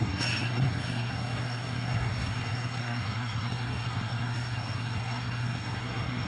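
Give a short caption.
Mack LR side-loader garbage truck running steadily with a low engine hum.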